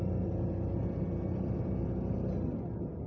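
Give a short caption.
Car engine idling while stopped, heard from inside the cabin.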